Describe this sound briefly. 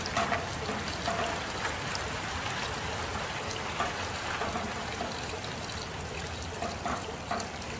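Soft, steady rain falling, with scattered close drips and patters.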